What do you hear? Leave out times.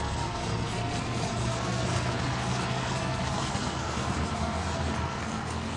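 Twin radial piston engines of a C-47 Skytrain transport running, a dense, steady propeller drone with a strong low hum.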